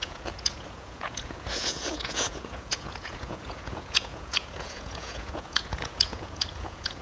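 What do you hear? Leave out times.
Close-miked chewing of fried tilapia, with many short, sharp crunches and clicks scattered throughout.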